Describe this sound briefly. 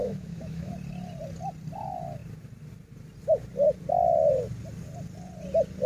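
Spotted dove cooing over and over, each phrase a short run of falling notes.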